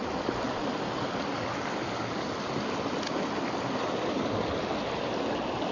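Creek water rushing steadily over rocks and riffles, with a single faint click about three seconds in.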